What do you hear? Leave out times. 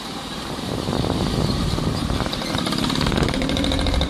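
Motorcycle engine running on the move, heard from on the bike with road and wind noise.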